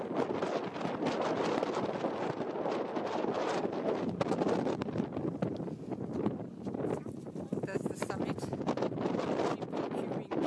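Loud, gusty wind buffeting the camera microphone, an uneven rough noise that swells and dips throughout.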